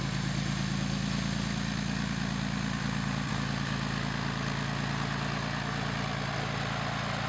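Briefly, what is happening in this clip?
Single-engine Cessna's piston engine and propeller running steadily on the ground.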